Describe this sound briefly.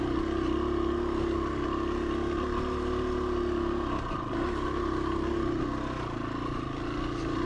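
A KTM 250 enduro dirt bike's single-cylinder engine running on the trail, its pitch rising and falling as the throttle is rolled on and off, with brief dips where the rider backs off.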